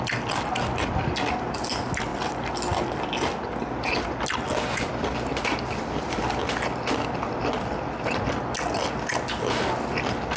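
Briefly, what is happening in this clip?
People eating at close range: chewing and crunching on Korean side dishes such as kimchi and pickles, with many short, sharp clicks throughout.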